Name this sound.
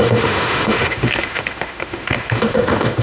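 rabbit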